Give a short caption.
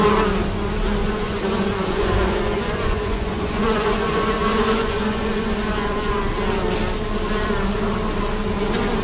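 Many bees buzzing as they forage on corn tassels.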